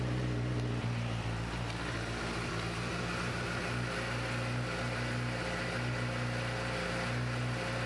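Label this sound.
motorcycle engine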